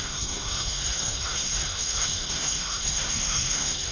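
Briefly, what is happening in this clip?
Spinning reel working under load from a hooked fish.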